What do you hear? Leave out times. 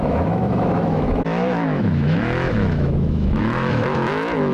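Trophy truck race engines revving hard and passing by, their pitch repeatedly climbing and dropping.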